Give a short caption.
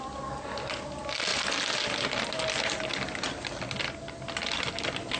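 Clear plastic food bag crinkling and crackling in irregular spurts as vegetable stew is squeezed out of it into a glass bowl.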